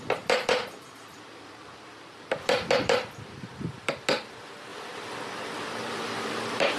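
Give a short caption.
Hammer striking a steel wood chisel, cutting a round drilled hole square into a mortise.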